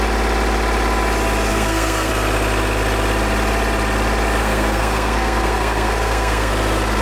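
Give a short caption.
Kubota L2501 compact tractor's three-cylinder diesel engine running steadily while the loader works the grapple on logs.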